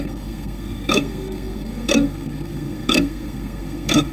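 A clock ticking steadily, one tick a second, five ticks in all.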